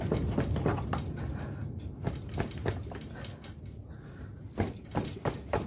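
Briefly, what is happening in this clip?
Hand tools clicking and tapping against metal parts of a 150cc Lifan ATV engine being taken apart.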